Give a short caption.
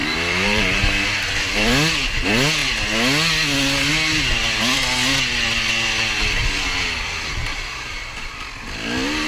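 KTM 250 EXC enduro motorcycle engine heard from on board, revving up and falling back over and over as it accelerates and shifts round the track.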